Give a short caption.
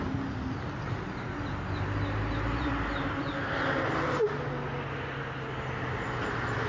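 Road traffic passing close by, cars and a truck going by one after another, each swelling and fading away.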